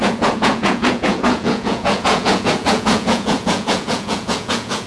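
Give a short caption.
GWR Castle-class four-cylinder 4-6-0 steam locomotive 7029 Clun Castle working hard, accelerating a train with a rapid, even beat of loud exhaust.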